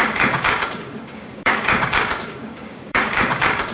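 A short burst of sharp claps, starting suddenly and fading, repeated as an identical loop about every one and a half seconds, about three times.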